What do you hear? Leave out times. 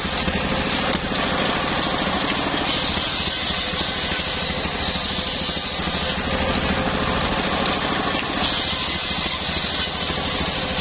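Stationary single-cylinder diesel engine running steadily, driving a belt-driven table circular saw whose blade rips through waru-wood planks.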